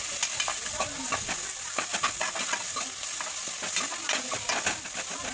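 Metal ladle scraping and clinking against an aluminium pressure-cooker pan, several strokes a second, as onions and spices are stirred, over a steady sizzle of frying in hot oil.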